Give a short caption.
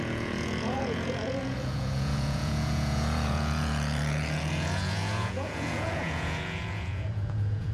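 Motorcycle engines revving and accelerating in eighth-mile sprint heats, the pitch climbing and falling as the bikes rev up and pull away, over a steady engine drone.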